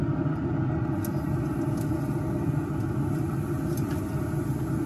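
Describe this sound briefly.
Traeger Ironwood 650 pellet grill running with its lid open, its fan giving a loud, steady low hum. Faint clicks of metal tongs on the grate come now and then as wings are laid on.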